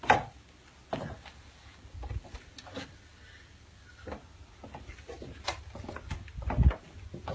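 Footsteps across a porch floor, sharp knocks about one a second, with a heavier low bump about 6.7 seconds in.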